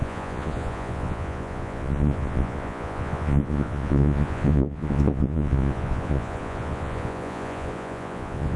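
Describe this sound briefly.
Wind buffeting an outdoor microphone in gusts.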